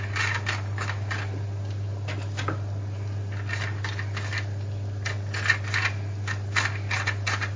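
Metal spoon scraping and tapping against a foil-lined roasting tray while stirring sauce into pan juices: a scatter of short scrapes and clicks over a steady low hum.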